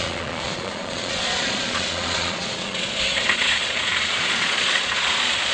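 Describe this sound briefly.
A 10 kg drum coffee roaster running with a steady motor hum. Roasted coffee beans rattle as they tumble in the drum and pour out of the discharge into a cardboard box.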